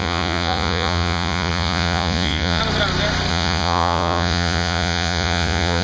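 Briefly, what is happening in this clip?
Steady low machine hum of the pump driving a suction hose as it discharges sand and water into a sack. Voices talk faintly over it.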